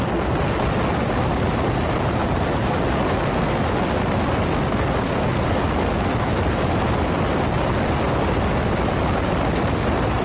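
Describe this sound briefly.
1940 Waco UPF-7 open-cockpit biplane in steady cruising flight: its seven-cylinder Continental radial engine and propeller running at a constant pitch under a heavy, even rush of wind over the cockpit and microphone.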